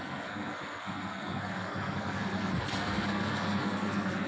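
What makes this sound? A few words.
packaging machine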